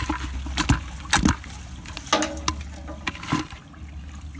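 Water splashing and sloshing in a series of sharp splashes, the loudest about one and a half seconds in.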